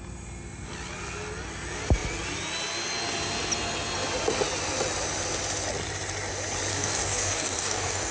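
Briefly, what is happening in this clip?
Radio-controlled toy dump truck and crawler bulldozer running: a steady mechanical whir of small motors and gears.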